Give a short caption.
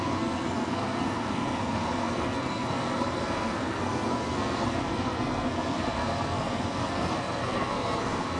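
Steady rush of airflow around a DG-300 glider's canopy, heard from inside the cockpit, with a faint thin high tone held for the first two-thirds.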